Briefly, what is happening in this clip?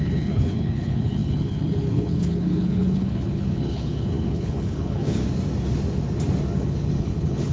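Inside a VMZ-5298.01 trolleybus under way.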